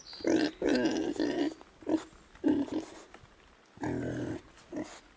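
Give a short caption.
Animal calls and grunts.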